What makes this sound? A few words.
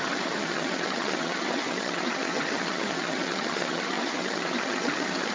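waterfall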